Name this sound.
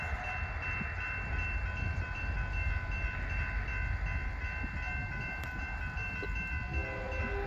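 crossing bell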